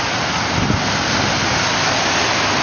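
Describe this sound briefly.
Hummer H3 plowing through a deep muddy water hole: a steady rush of splashing water and mud, with the SUV's engine running underneath.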